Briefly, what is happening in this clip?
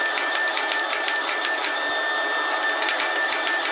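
Hydraulic forging press running as it squeezes a glowing canister billet at welding heat: a steady machine whine with a fast rattle.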